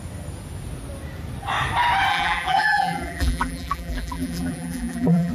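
A rooster crowing once, about two seconds in, followed by a few short ringing clinks.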